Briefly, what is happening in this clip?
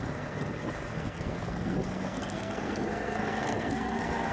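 Toyota rock crawler's engine running as it crawls over rocks.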